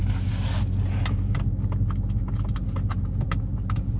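Dodge Charger Scat Pack's 6.4-litre HEMI V8 idling steadily, heard from inside the cabin. Over it come a series of light clicks and taps as the seatbelt and its padded shoulder cover are handled.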